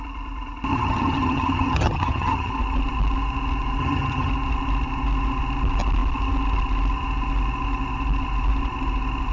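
BMW R1200GS boxer-twin motorcycle engine running under way, with a heavy wind rumble on the handlebar-mounted camera. It gets louder about a second in, and there are two brief clicks.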